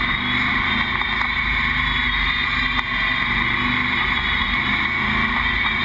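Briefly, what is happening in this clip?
Race car's engine running loud, heard from inside the cockpit, its revs rising and falling in long sweeps.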